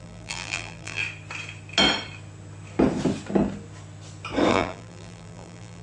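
Glass oil bottle and stainless steel pan being handled: a few light clinks, then one sharp ringing knock about two seconds in, followed by several duller knocks and scrapes.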